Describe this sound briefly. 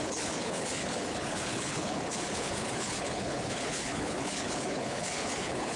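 CSX freight train's cars rolling past close by: a steady loud rumble of steel wheels on rail, with a quick run of clicks as the wheel sets cross the rail joints.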